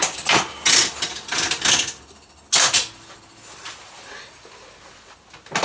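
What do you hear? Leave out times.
Old coin-operated fruit machine (one-armed bandit) clicking and clattering mechanically in bursts.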